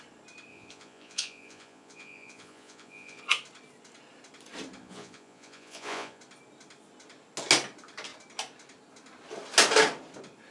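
An air hose's metal fittings and adapters being handled and coupled, with light clicks and taps of metal on metal and a few short hissing bursts, the loudest near the end.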